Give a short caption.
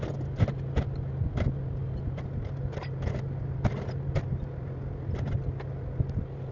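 Industrial sewing machine's motor humming steadily, with irregular sharp metallic clicks and taps as it stitches a folded fabric bag handle and the fabric is fed by hand.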